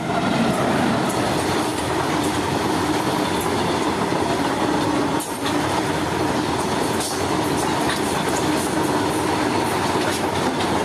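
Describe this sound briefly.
Freight train with an electric locomotive passing close by.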